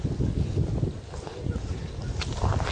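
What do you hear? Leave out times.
Wind buffeting a phone's microphone: a faint, uneven low rumble.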